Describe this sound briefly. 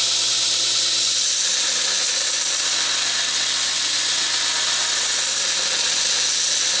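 Belt grinder running with a steady hiss over a low motor hum as a steel knife blade held in a bevel-grinding jig is ground against the abrasive belt at times.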